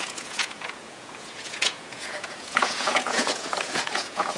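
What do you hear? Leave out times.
Cardboard shipping box being handled by hand.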